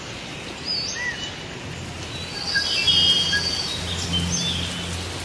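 Tropical rainforest ambience cuts in after a brief silence: a steady rain-like hiss with scattered short bird chirps and calls. A low rumble joins about one and a half seconds in.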